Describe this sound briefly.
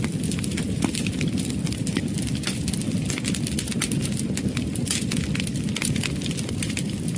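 Wood fire burning in a fireplace, crackling with frequent irregular sharp pops over a steady low flame noise.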